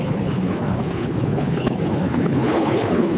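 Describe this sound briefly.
Many motorcycles riding past in a procession, a dense mix of engines revving, their pitch rising and falling as bikes pass.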